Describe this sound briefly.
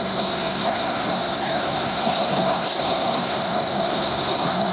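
A steady, high-pitched insect chorus.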